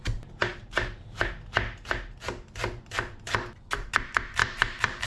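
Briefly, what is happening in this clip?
Chef's knife chopping on a plastic cutting board: slower cuts through raw fish fillet.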